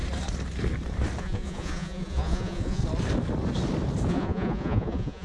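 Wind buffeting the camera microphone with a steady low rumble, over footsteps crunching in snow.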